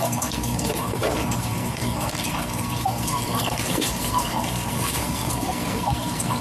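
Small, light plastic clicks and taps of perler beads being set onto a clear plastic pegboard, scattered and irregular, the sharpest about three and a half seconds in, over a faint steady hum.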